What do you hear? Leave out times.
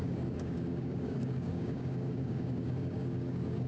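Cabin drone of an ATR 42-600's Pratt & Whitney PW127M turboprop engines and propellers at taxi power, heard from inside the fuselage: a steady, even hum with a strong low tone.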